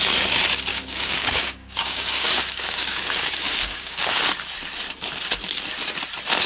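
Aluminium foil crinkling and crumpling in a run of irregular rustles as it is pulled open by hand.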